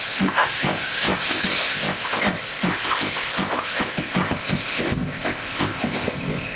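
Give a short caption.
Ivatt 2MT 2-6-2 tank engine 41312 starting its train: a loud hiss of steam.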